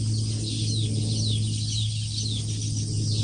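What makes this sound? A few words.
birds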